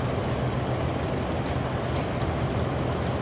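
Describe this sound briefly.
Vintage farm tractor engines idling together in a steady low drone, with faint scattered ticks over it.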